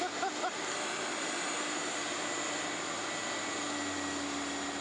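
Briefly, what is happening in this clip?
Nova Bus LFS articulated city bus's engine running hard with a steady drone and whine as its drive wheels spin in packed snow, the bus losing traction and barely moving.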